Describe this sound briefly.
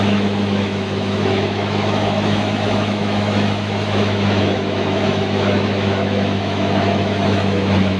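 Tractor-driven wheat thresher running steadily under load, the tractor engine and the spinning threshing drum making a continuous hum as wheat straw is fed in and chopped straw is blown out.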